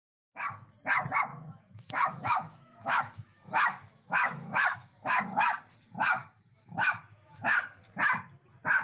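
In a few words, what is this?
dog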